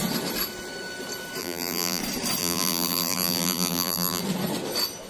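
Train 18 electric trainset rolling slowly past at close range: a steady noise of wheels running on the rails, with faint high-pitched tones over it. It fades near the end.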